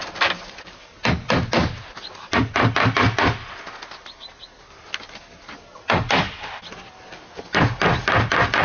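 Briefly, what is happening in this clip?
Small hammer nailing asphalt roofing shingles onto a wooden dog-kennel roof.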